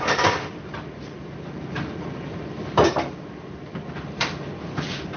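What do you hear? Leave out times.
Indesit IDC8T3 condenser tumble dryer running mid-cycle: a steady low motor and fan hum, with irregular knocks and clunks from the load tumbling in the drum, a few of them noticeably louder.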